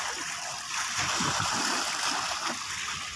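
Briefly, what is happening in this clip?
Small sea waves washing in over rocks and splashing.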